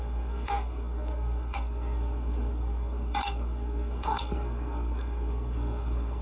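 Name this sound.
fork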